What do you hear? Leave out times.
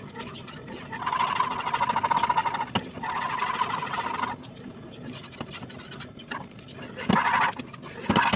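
Wire whisk stirring a thickening cooking-cream mixture in a metal pot on the stove.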